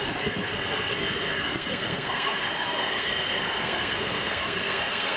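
Steam locomotive B.F.D. 9, a Swiss rack steam engine, standing at a water crane while taking water, with a steady hiss that does not change throughout.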